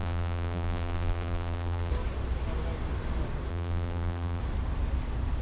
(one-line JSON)
{"title": "South Ferry Plaza, Whitehall St, New York, NY, USA - Boarding on the Staten Island Ferry, a Soundwalk", "date": "2018-04-14 10:00:00", "description": "Soundwalk: Boarding on the Staten Island Ferry.", "latitude": "40.70", "longitude": "-74.01", "timezone": "America/New_York"}